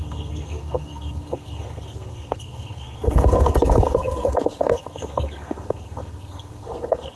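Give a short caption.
A large flock of white chickens in a shed: a steady high chatter of many small calls.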